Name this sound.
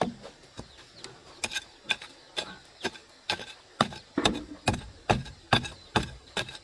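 knocking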